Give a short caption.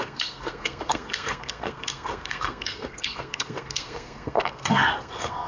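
Close-up crunching and chewing of pickled green Laba garlic cloves: a quick run of crisp crunches.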